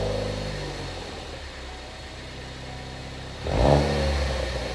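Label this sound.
car exhaust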